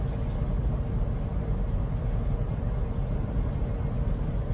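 Car driving steadily on a paved road, heard from inside the cabin: a steady low rumble of engine and tyres with a faint steady hum.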